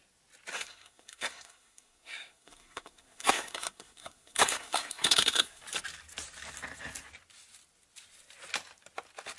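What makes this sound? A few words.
cord lashing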